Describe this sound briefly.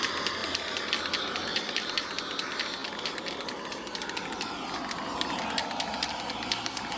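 Handheld gas torch burning, a steady loud blowing roar with many small crackles.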